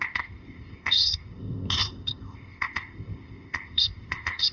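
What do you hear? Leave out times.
Lure recording of sintar crake and moorhen calls mixed together.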